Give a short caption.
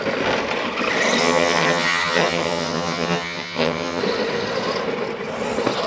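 Radio-controlled monster trucks racing over a dirt track: motors running and tyres churning the dirt, with a few sharp knocks as the trucks hit ramps and land.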